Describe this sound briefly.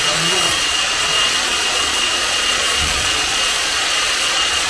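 Electric hair dryer switches on and runs steadily, a rush of air with a thin high whine over it.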